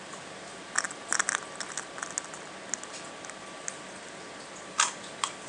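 Small dog treats dropped by hand into one hard plastic half of an IQ Treat Ball: scattered light clicks and taps, with a louder clack near the end.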